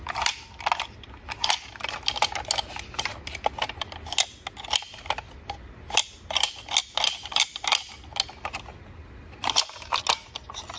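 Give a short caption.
Plastic clicks, snaps and rattles from a toy garbage truck being handled, its rear hopper and body parts opened and clicked shut, in irregular bursts.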